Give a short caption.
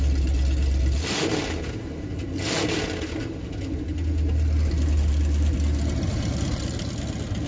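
1977 Chevy mud truck's engine idling steadily with a low, even sound.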